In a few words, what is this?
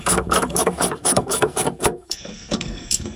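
ratchet wrench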